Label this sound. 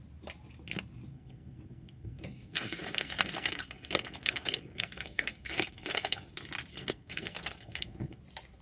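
wrapper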